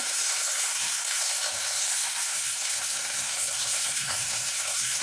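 Thick cashew and tomato-onion gravy sizzling steadily in ghee in a kadhai over a low flame: an even hiss with fine crackling.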